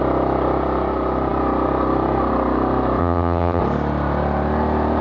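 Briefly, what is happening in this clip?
Yamaha ATV's single-cylinder engine running steadily under load on a trail, in four-wheel-drive low.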